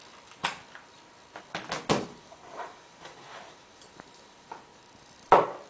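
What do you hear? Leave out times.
Scattered knocks and taps of things handled on a wooden desk: a book being set down, and a table knife on a wooden cutting board.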